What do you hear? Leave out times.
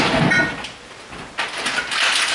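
Groceries being put away in a kitchen: a string of separate knocks and clatters as doors and drawers open and shut and items are set down.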